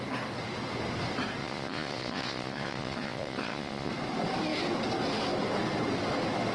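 A wide snow shovel pushed and scraped across a snow-covered driveway: a run of about seven sharp clacks, roughly two a second, then a steadier scraping hiss for the last few seconds.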